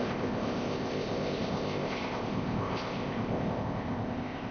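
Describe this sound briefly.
Boeing 767-300ER airliner on final approach flying low overhead.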